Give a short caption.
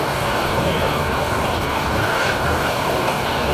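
Temsa Maraton coach driving at speed on a motorway: a steady mix of engine rumble and road and tyre noise, with a few faint short ticks or rattles.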